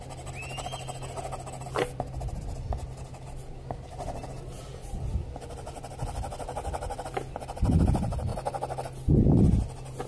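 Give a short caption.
Coloured pencil scratching across paper as an area is shaded in, with occasional low thumps of the hands or pencil against the table.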